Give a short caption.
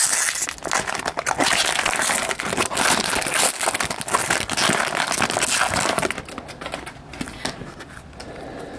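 Foil wrapper of a Topps baseball card jumbo pack being torn open and crinkled by hand.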